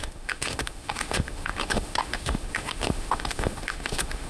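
Footsteps of a walker and the hooves of a cargo mule on a gravel dirt track: an irregular run of sharp, crunching steps, a few every second.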